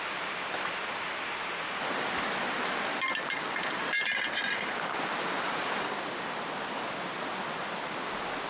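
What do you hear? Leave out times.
Mountain valley stream running steadily, an even rush of water. Two clusters of short, sharp sounds break in over it.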